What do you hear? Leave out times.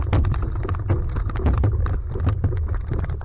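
Outrigger canoe (va'a) driven hard from a standing start: water rushing and splashing past the hull-mounted microphone under a heavy low rumble, with the quick paddle strokes cutting in as splashes and knocks.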